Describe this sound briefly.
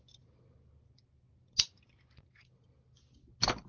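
Sheet tin being worked in a steel bench vise: irregular metallic clicks, taps and short scrapes as the vise handle is turned and the strip is pushed over the jaws by hand.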